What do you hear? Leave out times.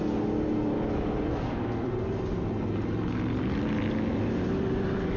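Sand rail engine running hard, its pitch rising and falling again and again as the throttle is worked.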